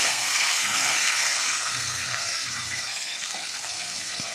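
Koi fish (climbing perch) coated in salt and turmeric sizzling in hot oil in a wok, a steady hiss that eases off slightly over a few seconds.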